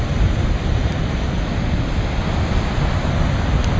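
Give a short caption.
Ocean surf with wind buffeting the microphone: a steady rushing noise that cuts in abruptly.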